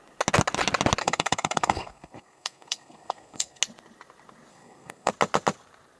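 Small-arms gunfire in a firefight. About half a second in there is a rapid burst of automatic fire lasting about a second and a half, then scattered single shots, and near the end four loud shots in quick succession.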